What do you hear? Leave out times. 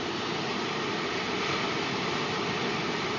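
Hurricane-force wind rushing through tree leaves.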